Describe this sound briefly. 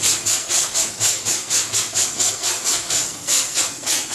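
Hand spray bottle squirting water into a hot wood-fired bread oven to make steam for baking.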